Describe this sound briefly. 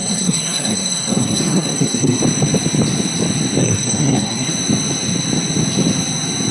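Vertical engine head surface grinding machine running: its electric motor spins the grinding wheel free of the work while the wheel speed is turned up toward 750 RPM for grinding an aluminium head. The machine makes a steady mechanical whirr with a steady high-pitched whine over it.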